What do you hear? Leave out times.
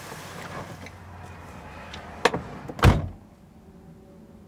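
Car door being shut from outside, heard from inside the cabin.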